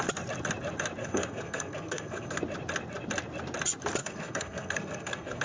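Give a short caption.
Small antique two-flywheel stationary gas engine running.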